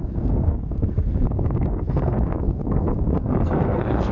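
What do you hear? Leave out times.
Wind buffeting the microphone of a camera carried on a moving bicycle, a steady low rumble.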